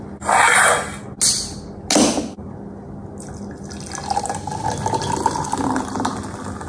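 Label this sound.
pouring soda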